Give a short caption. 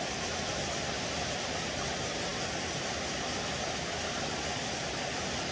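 Steady, even rushing of flowing stream water, unchanging throughout.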